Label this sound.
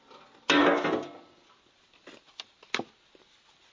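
kitchenware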